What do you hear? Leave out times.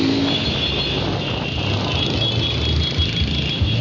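Small single-cylinder motorcycle engines, the rider's own Honda CG 160 Fan among them, running steadily as a group of bikes rides along a street, under a continuous rushing noise.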